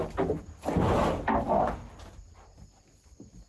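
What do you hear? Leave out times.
Agitated, aggressive Nelore cow in a wooden cattle chute, knocking and scraping against the boards as a hat is waved at her face.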